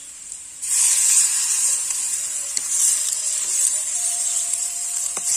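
Curry sizzling in a clay pot over a wood fire while a wooden spoon stirs it; the sizzle starts abruptly about half a second in.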